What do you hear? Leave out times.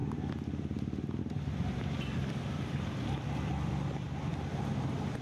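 Vehicle engines idling steadily in stopped traffic under heavy rain, the rain's hiss spread over the low engine hum.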